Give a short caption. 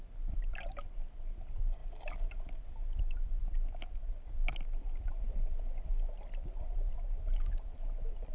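Muffled underwater sound picked up by a GoPro in its waterproof housing: a steady low rumble of moving water with scattered sharp clicks and knocks.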